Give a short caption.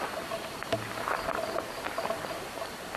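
Wild junglefowl crowing amid irregular rustles and sharp clicks of movement through grass, over a steady pulsing chirr of insects.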